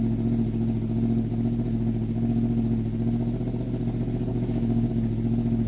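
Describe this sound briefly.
After a faint hum.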